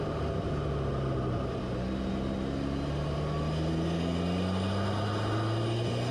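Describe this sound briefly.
Audi S3's turbocharged 2.0-litre four-cylinder heard up close in the engine bay, drawing through an APR carbon-fibre open intake.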